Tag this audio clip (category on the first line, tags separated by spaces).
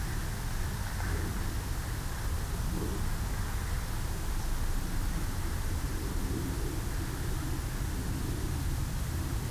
Soundscapes > Nature
meadow phenological-recording raspberry-pi soundscape